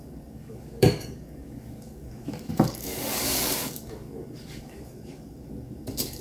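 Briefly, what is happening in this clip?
Kitchen knife and disposable aluminium foil pan handled on a countertop.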